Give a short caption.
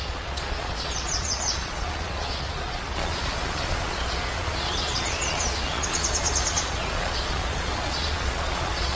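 Steady hiss of heavy rain with wild birds calling over it.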